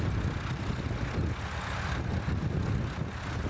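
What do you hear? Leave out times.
Tractor engines running steadily as a tractor works past pulling a mounted plough.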